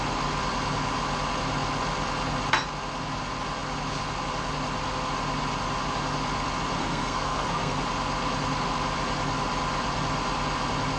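A steady hum with several constant tones throughout, from an unseen machine or appliance. A single sharp knock about two and a half seconds in.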